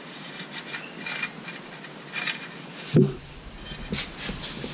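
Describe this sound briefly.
Old, heavily corroded water-heater anode rod scraping and rubbing as it is drawn up out of the tank's top port.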